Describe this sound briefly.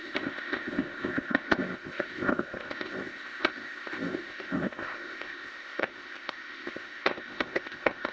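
Gutter vacuum sucking moss and debris out of a roof gutter through a pole-mounted nozzle: a loud, steady rush with a high whistling tone and a crackling clatter of debris.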